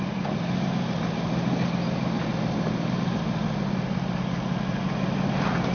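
Mercedes-Benz G 500's 4.0-litre biturbo V8 running at low revs with a faint, steady low hum as the vehicle crawls slowly over rough dirt.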